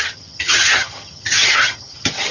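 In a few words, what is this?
hand tool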